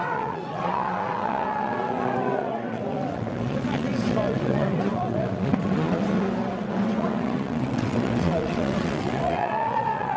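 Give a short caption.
Several banger racing cars' engines revving at once, their pitch rising and falling over and over as the cars jammed in a pile-up try to push free.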